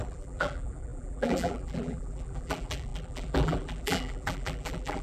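Clicks and knocks of a blender jar and a glass jar being handled as blended spice paste is transferred from one to the other. The two loudest knocks come a little past the middle, and a quick run of lighter clicks follows near the end.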